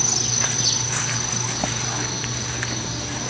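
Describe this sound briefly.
Steady, high-pitched insect drone that runs on without a break.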